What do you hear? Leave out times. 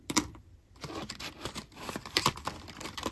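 Liquid rollerball pen with a 0.5 mm needle tip scribbling on thin notepad paper.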